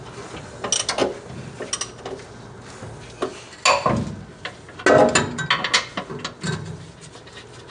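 Hand ratchet clicking in short irregular runs and metal clinks as the torque converter-to-flex plate nuts are backed off. The loudest clinks come about three and a half and about five seconds in.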